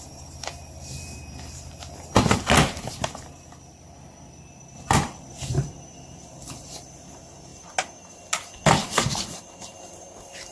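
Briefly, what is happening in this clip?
Handling noise from two Sony Walkman cassette players, a WM-F15 and a WM-9, being picked up, opened and set down on a tabletop: scattered plastic clicks and knocks, a few much louder than the rest, over a faint steady hum.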